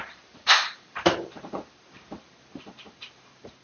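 Soft handling noises: a brief swish and a scatter of light taps and clicks from a makeup brush and powder compact being handled.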